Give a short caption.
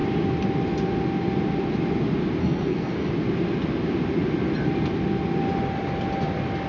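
Steady low drone of an airliner cabin in flight, the engine and airflow noise heard from inside the seat.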